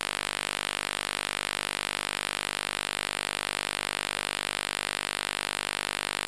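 Steady, unchanging hum with a faint hiss over it: a constant electrical background with nothing else sounding.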